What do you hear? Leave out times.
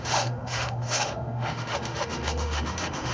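A spoon scraping flour through a mesh sieve, a quick rasping rub of many short strokes.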